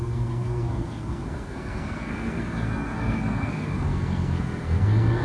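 A vehicle running past with a steady low hum, joined by a faint high whine from about one and a half seconds in.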